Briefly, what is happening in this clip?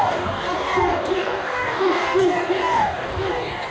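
Basketball game sound on a hardwood court with no commentary: sneakers squeaking, the ball being dribbled, and crowd murmur in the arena.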